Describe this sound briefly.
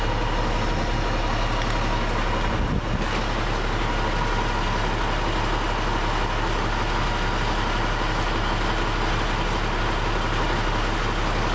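Fire engine's diesel engine running steadily with its fire pump engaged, a constant low hum.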